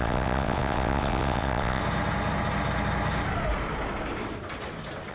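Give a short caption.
MTU Detroit Diesel Series 60 marine diesel running close up in the engine room, just started for its first run after an oil change.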